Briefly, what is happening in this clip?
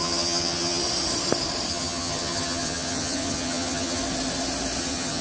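Doosan CNC lathe running a machining cycle with the door closed: coolant spray hissing against the guarding and a steady spindle hum.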